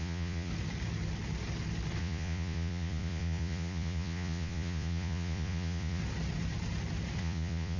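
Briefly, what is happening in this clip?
Truck's diesel engine running steadily while driving on the highway, heard from inside the cab as a low, even drone with a steady hiss of road noise over it.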